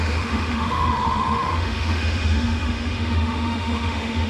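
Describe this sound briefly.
Handheld propane torch running steadily, a continuous rushing hiss of its flame as it lights kindling in a wood stove's firebox.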